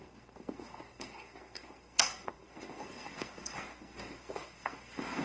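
Stiff polyester-and-TPU waterproof dry bag rustling, its straps and buckles clicking as it is handled and slung onto a back. One sharp click about two seconds in is the loudest sound, with denser rustling after it.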